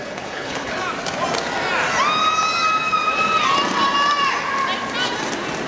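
Crowd noise with a spectator's long, high cheer that rises and is held for about two seconds in the middle, with shorter shouts around it.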